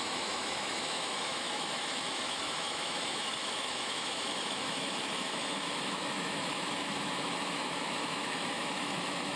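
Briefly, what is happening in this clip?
Homemade turbojet built from a small turbocharger running steadily with a loud jet rush and a faint high whistle.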